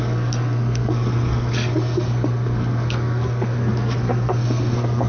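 A steady low hum, with small scattered clicks and rustles from a two-week-old English bull terrier puppy moving and being handled on a blanket.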